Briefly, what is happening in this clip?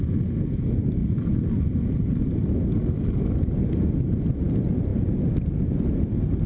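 Longboard's urethane wheels rolling fast down an asphalt hill, a steady loud rumble mixed with wind buffeting the camera's microphone.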